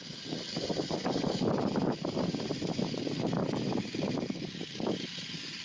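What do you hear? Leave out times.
Small electric motor and gearbox of a toy radio-controlled monster truck whining as it drives across sand on paddle tyres, the pitch shifting now and then. Wind gusts on the microphone in irregular low rumbles over it.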